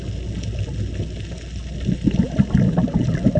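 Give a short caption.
Muffled underwater rush and rumble of moving water, heard through a camera's waterproof housing, swelling and easing in surges.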